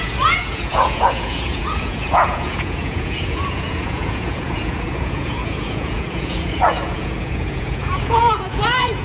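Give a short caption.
Diesel engine of a midi coach running as the bus pulls away.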